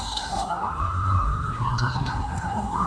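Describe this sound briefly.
Emergency-vehicle siren wailing.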